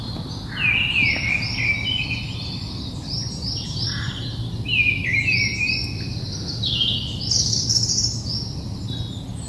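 Songbirds singing in the woods, many short chirps and quick falling phrases from several birds overlapping, over a faint steady low rumble.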